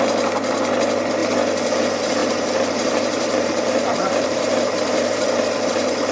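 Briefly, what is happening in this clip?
Pillar drill running steadily, its motor and spindle giving a constant hum with a steady mid-pitched tone, the bit turning in reverse in the metal block.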